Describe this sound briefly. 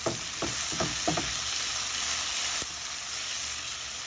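Sliced onions and carrot strips sizzling in olive oil in a pan as a spatula stirs them.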